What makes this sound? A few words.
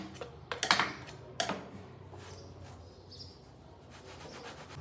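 plastic container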